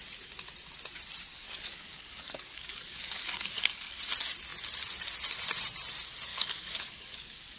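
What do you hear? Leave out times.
Dry leaf litter crackling and rustling under gloved hands as wild mushrooms are dug out, with small scrapes of a knife trimming soil from the stems. It comes as a run of irregular light crackles and clicks.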